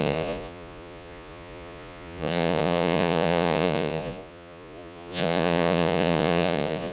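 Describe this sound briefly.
Motorised sewing machine stitching cloth in six separate runs.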